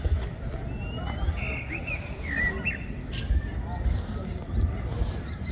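Small birds chirping in short, quick calls, clustered from about a second and a half to three seconds in, over a low rumble and irregular bumps.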